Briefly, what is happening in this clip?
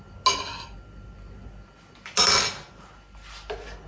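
Kitchen utensils clinking against a cast-iron skillet and mixing bowl as brownie batter is spooned into the pan.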